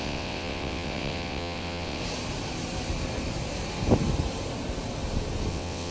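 Moscow Metro train running along the track through a station, a steady rumble with a short knock about four seconds in.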